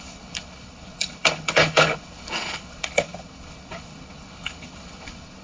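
Trading cards being handled and set down on a table: scattered light clicks and taps, with two sharper knocks about one and a half seconds in and a brief rustle just after.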